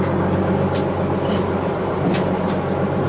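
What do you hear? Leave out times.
A fishing boat's engine running steadily under way, a constant low drone heard from inside the wheelhouse. A few sharp knocks and rattles sound over it.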